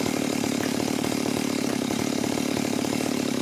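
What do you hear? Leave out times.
Two-stroke chainsaw running at a steady speed for most of the time.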